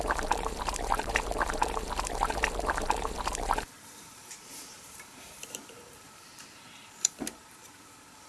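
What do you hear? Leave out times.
Water boiling hard in a tiny clear miniature pot, a dense, close-up bubbling.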